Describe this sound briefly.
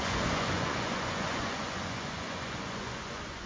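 Ocean surf on a sandy beach.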